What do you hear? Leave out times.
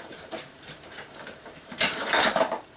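Kitchen utensils clattering and rattling as a slotted spoon is picked out of a pot of utensils.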